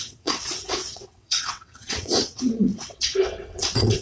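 Close-up chewing and wet mouth noises of people eating rice and curry with their hands, in short irregular bursts.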